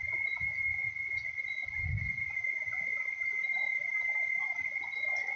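Steady high-pitched drone of cicadas in dry forest, with occasional low rumbles of wind on the microphone.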